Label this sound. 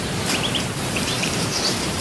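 bird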